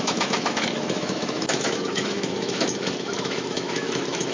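Steady, rapid mechanical clatter from a running machine, with a few sharper metallic clicks.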